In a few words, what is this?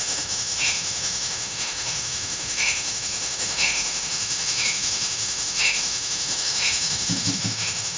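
crayon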